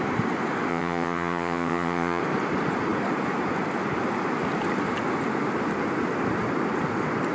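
Shallow water moving over a sandy bottom: a steady, even wash, with a few faint high ticks about halfway through.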